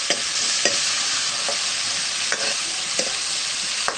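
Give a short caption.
Chopped vegetables sizzling in oil in an iron wok over a wood fire, stirred with a metal ladle that scrapes and clicks against the pan many times over a steady hiss.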